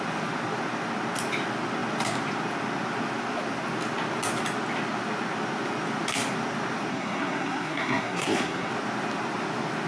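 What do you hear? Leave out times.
Knife clicking and knocking against a plastic cutting board while filleting a large fish, a few sharp knocks spread over steady kitchen background noise.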